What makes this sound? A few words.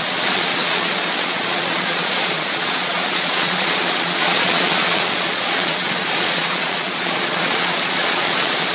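rain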